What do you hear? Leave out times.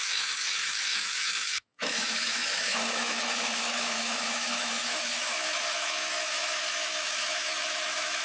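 Two cordless impact drivers, a Ryobi 3-speed and a HART, hammering at once as they drive fasteners into lumber: a continuous loud rattling buzz.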